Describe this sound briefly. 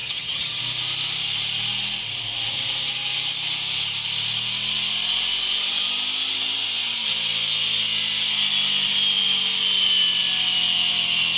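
Honda Crossrunner's V4 engine through a MIVV Oval slip-on exhaust, pulling hard with the revs climbing and dropping again and again as it goes up through the gears.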